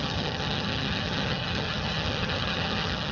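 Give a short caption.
John Deere S690i tracked combine harvesting wheat at close range: a steady, loud drone of engine and threshing machinery with a high whine.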